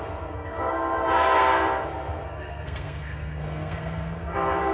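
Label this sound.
train horn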